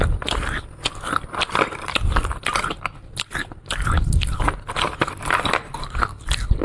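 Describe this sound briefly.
Biting and chewing of broken clay shards.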